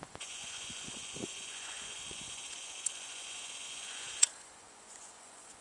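Camcorder zoom motor running with a steady thin high whine for about four seconds, ending with a sharp click; a few faint handling clicks around it.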